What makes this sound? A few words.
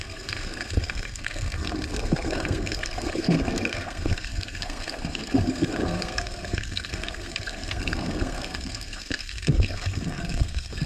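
water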